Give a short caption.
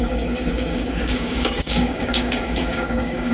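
A thin stream of water running from a bathroom sink tap, with small irregular splashes, drips and clicks as a cat paws at the water.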